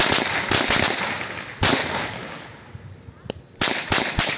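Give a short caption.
A home-made string of small bijli-bomb firecrackers going off.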